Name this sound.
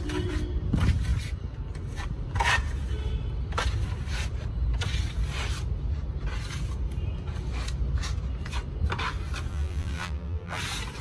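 trowel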